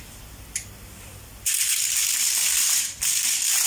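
Aluminium foil crinkling and rustling as hands press and smooth it over a bowl. It starts about halfway through, breaks off briefly, then rustles again.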